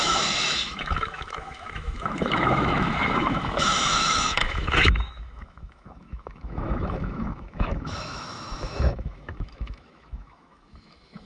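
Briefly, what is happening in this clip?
Scuba diver breathing underwater through a regulator.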